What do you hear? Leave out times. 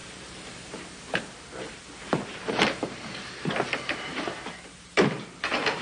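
Footsteps and a door being handled: scattered knob and latch clicks and light knocks.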